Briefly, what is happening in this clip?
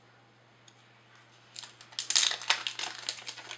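Crinkling and rustling of packaging being handled and unwrapped from a smart plug, with light clicks.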